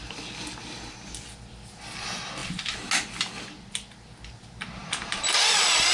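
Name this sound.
electric screwdriver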